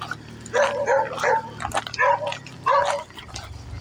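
A dog giving a run of short, high barks, about five of them starting about a second in and ending near three seconds.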